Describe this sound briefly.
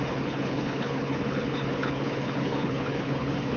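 Craftsman/Atlas 12-inch lathe running unloaded with an empty chuck: a steady hum and whir of the motor and spindle drive. The spindle is being run at speed to warm its Timken bearings for a preload check.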